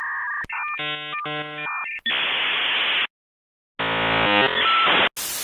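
Dial-up modem connecting over a phone line: about a second of steady tones, then a run of stepped handshake tones with a steady high whistle, then loud hiss broken by a brief dead silence. Near the end comes a quieter static hiss.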